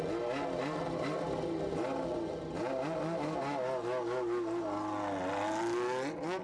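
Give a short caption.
Kawasaki Z400 inline-four motorcycle engine revved again and again in quick throttle blips.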